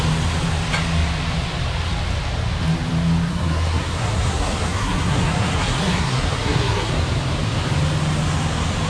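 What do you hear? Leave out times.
Steady low rumble of road traffic, with vehicle engines running by.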